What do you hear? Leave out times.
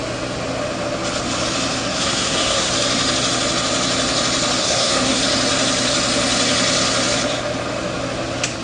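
Small tabletop coral band saw running with a steady motor hum, its blade cutting through Duncan coral skeleton in repeated passes.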